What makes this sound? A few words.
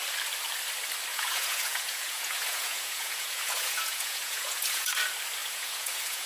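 knocking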